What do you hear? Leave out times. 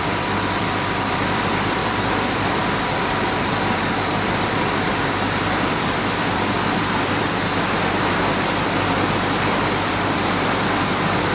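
Backwash water gushing in a heavy jet out of an opened turbine condenser water box and spattering against a wooden plank: a steady rushing that does not let up.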